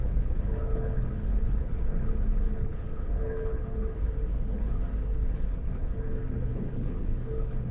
Berlin Bürknerstr., backyard window - backyard ambience /w bells
backyard ambience, churchbells, a few firecrackers
(raspberry Pi Zero + IQaudio Zero + 2x PUI AOM 5024)
Berlin, Germany, 31 December